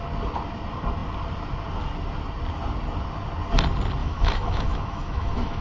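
Tram running along the track: a steady rumble of wheels on rails, with a couple of sharp clacks about three and a half seconds in.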